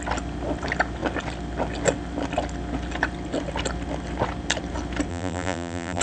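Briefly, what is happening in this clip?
Close-miked mouth sounds of someone chewing a mouthful of chicken rice porridge: soft, wet little clicks and smacks scattered throughout, over a faint steady hum.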